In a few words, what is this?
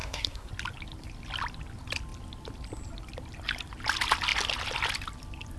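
water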